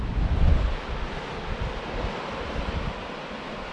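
Wind blowing across the microphone, with heavy low gusts in the first second or two that ease to a steadier, quieter rush.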